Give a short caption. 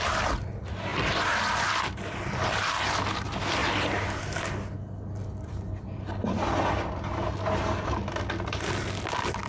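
Hands squelching and swishing through thick wet red clay slurry in a basin, in a string of wet, gritty surges.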